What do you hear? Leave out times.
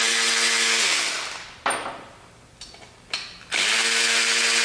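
Snap-on 14.4-volt quarter-inch cordless electric ratchet (CTR714A) undoing the nuts on a motorcycle's front engine cover.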